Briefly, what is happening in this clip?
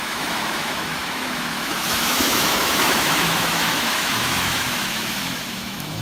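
A distant jet ski's engine running, its note dipping and rising several times as the throttle changes.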